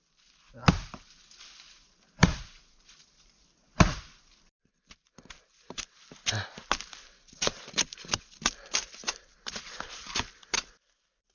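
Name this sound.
axe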